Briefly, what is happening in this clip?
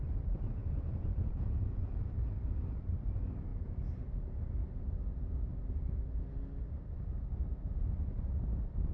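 Wind rushing over a helmet camera on a moving Honda Deauville V-twin motorcycle, with the engine running underneath.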